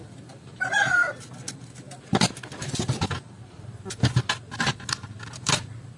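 Sharp metal clicks and knocks of a screwdriver and small parts handled against a DVD player's sheet-steel chassis, a dozen or so scattered irregularly, the loudest about two seconds in and again near the end. About half a second in there is a brief wavering bird call.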